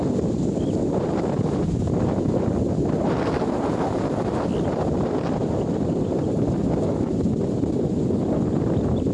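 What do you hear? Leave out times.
Wind blowing across the microphone: a loud, steady rumble with no break.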